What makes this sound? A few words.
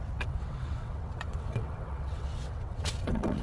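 handling noise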